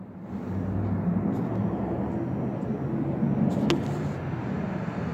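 A motor vehicle's engine running nearby: a steady low rumble that swells about half a second in and holds, with a single click about three and a half seconds in.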